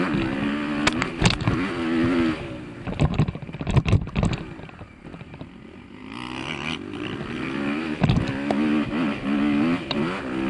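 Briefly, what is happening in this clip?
Motocross bike engine heard from on board, revving up and easing off over and over as the rider works the throttle and gears around the dirt track.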